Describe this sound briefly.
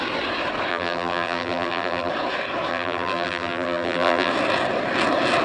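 Jet engine noise from a delta-wing fighter jet flying a display.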